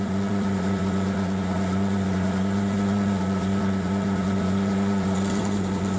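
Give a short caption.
Bench mill-drill running, its electric motor humming steadily while a cutter mills a flat spot into steel bar, with rough cutting noise over the hum that varies as the work is fed.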